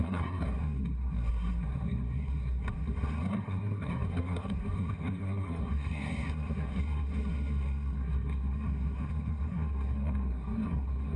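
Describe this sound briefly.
Home-built hexacopter's six BP Hobbies brushless motors and 12x3.8 propellers droning steadily as heard from the onboard camera, the pitch wavering a little as the motors speed up and slow down.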